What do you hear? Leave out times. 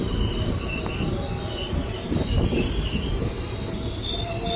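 Passenger train coaches running on the track, heard from the open coach door: a steady rumble with wheel clacks.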